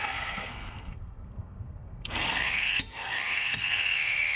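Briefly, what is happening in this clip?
Mplus 12-volt roadside electric impact wrench running on a car's lug nuts in two runs.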